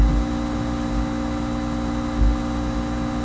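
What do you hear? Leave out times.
Steady electrical mains hum picked up by a computer recording microphone, with a few soft low thumps.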